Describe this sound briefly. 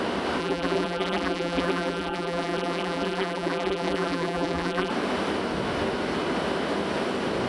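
Diesel railcars of the Sakura Express running slowly as they depart empty for the depot: a steady engine hum under an even hiss, with no change in level.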